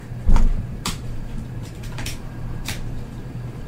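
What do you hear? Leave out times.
Hands handling and flipping through a stack of soccer trading cards.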